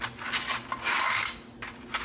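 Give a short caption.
Dry no-boil lasagna sheets being handled and laid into a glass baking dish: several short spells of scraping and rustling with light clicks.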